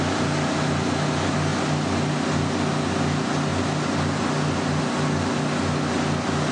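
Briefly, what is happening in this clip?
A fishing boat's engine running steadily at speed, a low hum under the rush of water churned up in its wake.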